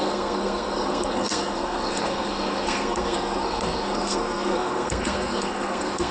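Steady hum of an Anet A8 3D printer just switched on and idling, with scattered short high chirps over it.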